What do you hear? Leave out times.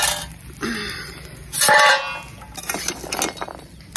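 A metal spatula scraping and clinking in an iron kadhai as chunks of multani mitti clay are turned over a wood fire to roast them, with the hard pieces clattering against the pan.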